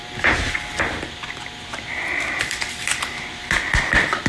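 A trading card being handled and slid into a clear plastic sleeve: soft plastic rustling and scraping, then three sharp clicks a little under four seconds in.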